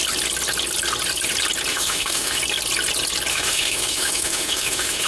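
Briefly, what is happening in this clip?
Aquarium water trickling and bubbling steadily, a fine patter of small drips and bursting bubbles.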